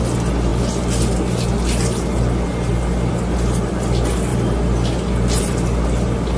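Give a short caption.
Hands shaping a sticky, egg-bound rice mixture into balls and setting them into an air fryer pan: soft wet clicks and smacks at irregular intervals, over a steady low hum.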